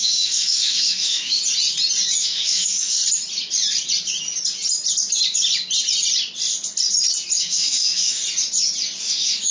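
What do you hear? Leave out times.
Several caged young finch-like songbirds chirping and calling almost without a break, high-pitched and overlapping.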